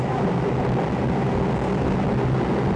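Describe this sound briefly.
Singapore MRT electric train pulling away from a station and speeding up into the tunnel: the motors' whine rises in pitch early on.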